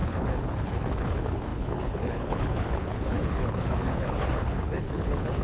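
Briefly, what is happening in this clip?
Wind buffeting the microphone of a camera riding on a moving electric unicycle: a steady, loud rushing noise, heaviest in the low end.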